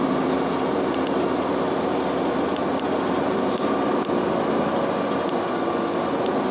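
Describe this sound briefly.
City bus running, heard from inside the passenger cabin.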